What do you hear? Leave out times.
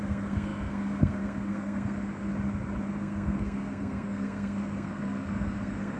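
Steady mechanical drone with a constant low hum over a hiss.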